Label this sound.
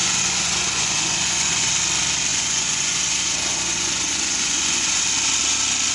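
plate compactor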